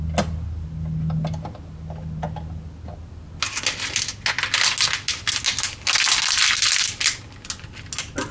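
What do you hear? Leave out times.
Light, scattered clicks and taps of Noctua's metal mounting frames being handled and fitted onto threaded mounting stems over a motherboard.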